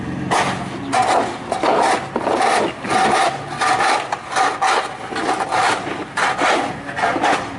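Footsteps crunching in snow, a steady walking pace of about two steps a second.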